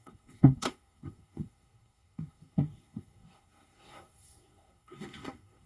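A few light taps and soft rustles of objects being handled, with quiet stretches between; the clearest taps come just under a second in and near three seconds.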